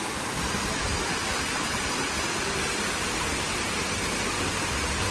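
Small waterfall of hot spring water splashing down over rocks, a steady rush of falling water.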